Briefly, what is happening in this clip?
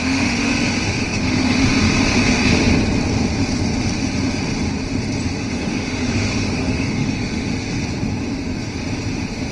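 Yamaha XT660R's single-cylinder four-stroke engine running under way, heard from the moving bike mixed with wind and gravel-road noise.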